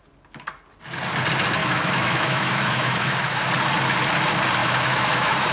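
A short click about half a second in, then a Magimix food processor's motor starts and runs steadily at full speed, its blade blending silken tofu, prawns and egg into a smooth paste.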